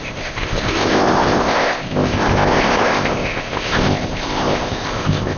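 Skis scraping and hissing over packed snow, swelling and fading with each turn about every second and a half, with wind rushing over the microphone.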